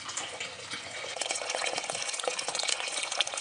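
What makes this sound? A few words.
water pouring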